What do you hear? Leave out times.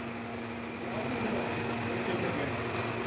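A steady machine drone with a constant low hum, broken by a few sharp metallic clinks.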